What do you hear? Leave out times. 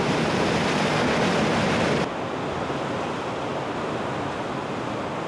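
Ocean surf washing against a rocky, pebbly shore: a steady rushing noise with no distinct breaks, whose level changes abruptly several times.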